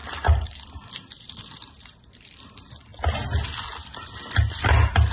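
Hands squishing and kneading a wet grated-potato and vegetable dough in a glass bowl. It goes quiet for a couple of seconds, then grows busier, with a sharp knock about half a second in and a louder one near the end.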